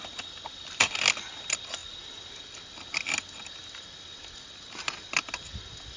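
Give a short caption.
Tongue-and-groove pliers clicking and scraping against the brass fittings of an irrigation flow meter as they are tightened to stop a leak, with several sharp metallic clicks.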